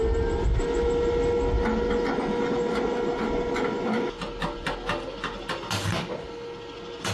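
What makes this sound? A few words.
rooster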